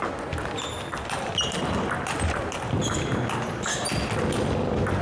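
A table tennis rally: the ball clicking back and forth off the bats and the table, with brief squeaks of shoes on the hall floor.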